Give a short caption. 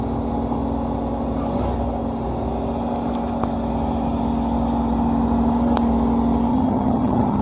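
Heavy diesel engines of an excavator and a dump truck running steadily.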